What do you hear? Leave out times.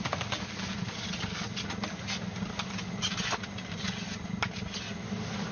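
Canister gas stove burner running under a pot with a low, steady roar.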